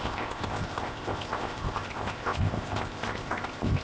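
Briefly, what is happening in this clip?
Summer rain falling steadily, a dense patter of raindrops on surfaces all around.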